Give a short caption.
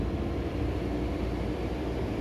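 MTR M-Train electric multiple unit at a platform.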